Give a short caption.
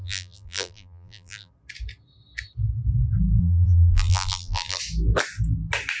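Soft modelling clay worked by hand and pressed into a plastic ice-cream-bar mould.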